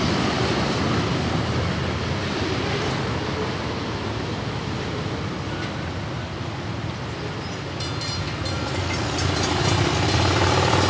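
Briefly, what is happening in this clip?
Freight train cars rolling past, wheels clicking and clacking over the rail joints.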